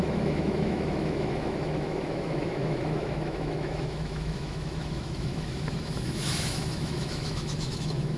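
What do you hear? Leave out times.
Automatic tunnel car wash heard from inside the car: a steady low hum.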